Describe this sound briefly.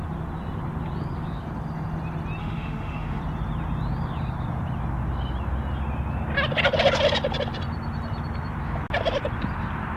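Wild turkey gobbler gobbling.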